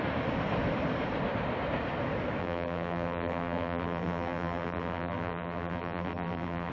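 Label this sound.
freight train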